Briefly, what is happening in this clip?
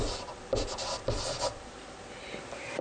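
A stylus writing on a drawing tablet: faint short scratchy strokes and taps, a pause.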